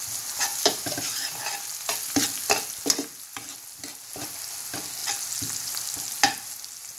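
Vegetable bhaji frying in a pan with a steady sizzle, stirred with a utensil that scrapes and knocks against the pan in irregular clicks.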